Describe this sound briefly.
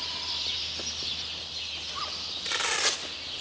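Sheep bleating in a barn full of ewes.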